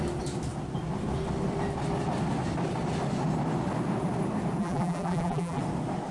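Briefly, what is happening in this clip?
Two Singapore MRT trains, a C151C and a C151A, running at speed, heard from inside the cars with their audio mixed together.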